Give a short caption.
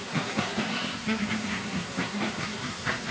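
BR Standard 9F 2-10-0 steam locomotive working, fairly quiet.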